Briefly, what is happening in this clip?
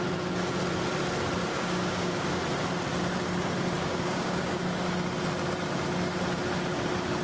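Multiquip DCA180SSV Whisperwatt diesel generator set running at a steady speed with its enclosure doors open: a constant engine hum under the rush of its cooling fan.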